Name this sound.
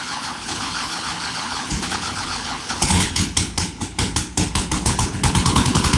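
car engine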